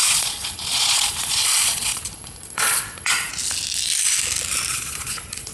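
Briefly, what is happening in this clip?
Small green frog-shaped plastic case being handled and opened: a quick run of rattling, crunching scrapes.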